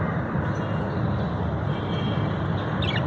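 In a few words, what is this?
budgie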